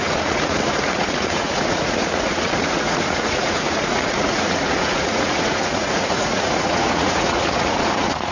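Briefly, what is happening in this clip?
Heavy rain falling steadily.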